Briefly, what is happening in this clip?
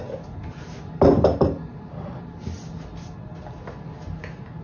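Dishes and cutlery being handled, clattering in a few separate bursts of clinks and knocks.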